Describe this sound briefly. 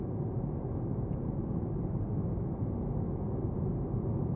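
Steady road and engine noise of a car driving, heard from inside the cabin: a low, even rumble of tyres on the road with the engine beneath it.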